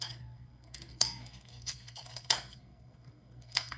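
Two hard plastic diving trolling lures and their metal treble hooks clicking and clinking against each other as they are handled, about half a dozen light sharp clicks.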